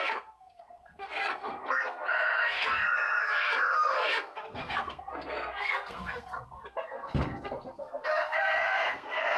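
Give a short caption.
KUB chickens calling loudly: long drawn-out crows and clucking in several stretches.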